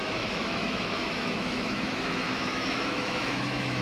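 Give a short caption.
Diesel engine of a large tank truck running steadily as it drives slowly past close by, with more trucks moving in a queue behind it.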